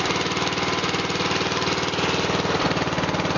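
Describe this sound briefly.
Briggs & Stratton 12.5 HP single-cylinder lawn tractor engine running with a steady, rapid chugging beat, freshly started cold after years of sitting.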